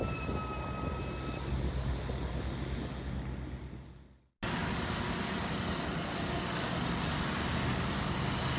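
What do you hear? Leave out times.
Steady diesel engine hum of asphalt paving machinery.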